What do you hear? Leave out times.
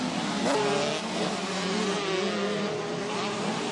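Several 125cc two-stroke motocross bikes racing, their engines revving up and down as they work through the gears, with several pitches rising and falling over one another.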